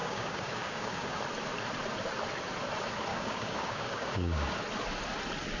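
Mountain creek running over rocks: a steady rush of water that thins out near the end. A brief low thump, the loudest moment, comes a little after four seconds in.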